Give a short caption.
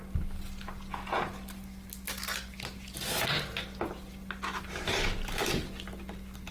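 Akoya oyster shells knocking and clacking on a bamboo cutting board, with scraping as a knife is worked into a shell to pry it open. Scattered sharp knocks.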